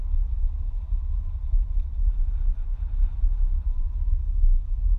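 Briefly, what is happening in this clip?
Wind buffeting an action camera's microphone in flight under a parasail, a steady low rumble.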